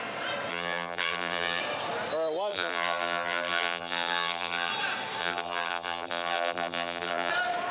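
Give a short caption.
Indoor basketball gym ambience: many overlapping voices chattering in a large echoing hall, with a basketball bouncing on the hardwood court.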